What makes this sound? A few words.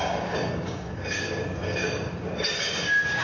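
metal tools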